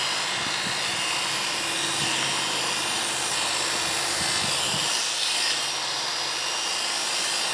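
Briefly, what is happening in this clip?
Oster A5 electric dog clippers running with a steady buzzing hum as they are worked through a Brittany's coat.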